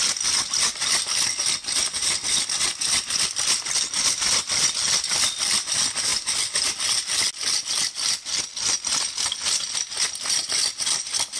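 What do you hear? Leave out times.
A bag of metal crown bottle caps being shaken steadily.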